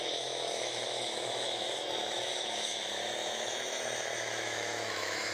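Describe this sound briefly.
Diesel farm tractor pulling a weight sled at full throttle, its engine running steadily and loud.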